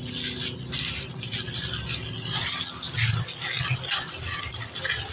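A hand in a thin plastic glove squeezing and stirring wet wingko dough of glutinous rice flour and grated coconut in a bowl: soft, irregular squishing and scraping, with a few dull thuds about two and a half to three and a half seconds in.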